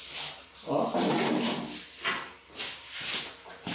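A cloth rag wiped over tiled flooring in several quick swishing strokes, coming faster in the second half.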